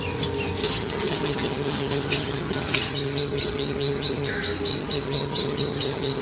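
Cotton cloth rustling as hands press and rub potato sticks wrapped in a handkerchief, over a steady background hum. Birds chirp in the background, and from about halfway a quick run of short high chirps repeats about six times a second.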